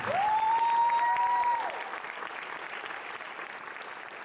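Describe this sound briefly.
Audience applauding in a hall.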